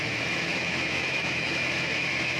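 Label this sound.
car engine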